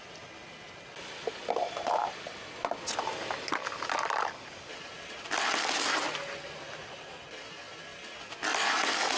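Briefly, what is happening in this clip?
A car tyre rolling over a string of objects and crushing them one after another.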